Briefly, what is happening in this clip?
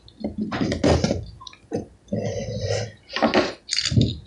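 Hard plastic parts of a Transformers figure clicking and rustling as it is handled, with a few sharp knocks against a wooden tabletop.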